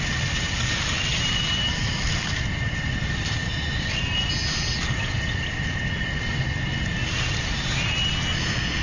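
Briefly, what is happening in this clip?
Steady high-pitched insect drone.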